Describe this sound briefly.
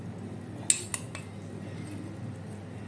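Metal spoon clinking against a small stainless-steel saucepan as syrup-coated fried khajur sweets are turned in sugar syrup: a few light clinks.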